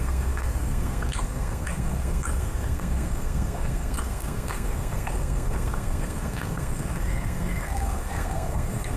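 A person chewing a mouthful of rice and boiled fern greens, with wet mouth smacks and scattered sharp clicks from lips and teeth.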